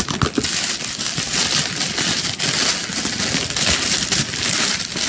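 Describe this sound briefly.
A cardboard wand box being opened.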